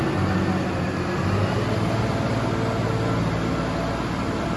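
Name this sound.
wheel loader engine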